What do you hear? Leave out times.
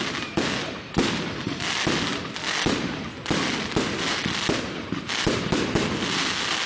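Fireworks display.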